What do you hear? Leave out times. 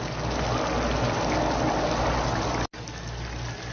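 Meat-and-vegetable stew in a pan bubbling at a boil, a steady pattering like light rain that grows a little louder.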